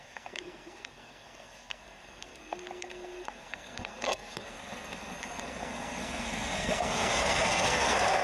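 LMS Black 5 4-6-0 steam locomotive and its coach running through at speed, the noise swelling over the last few seconds into a loud rush as it passes close by. A few sharp clicks and a brief low tone come before it in the first half.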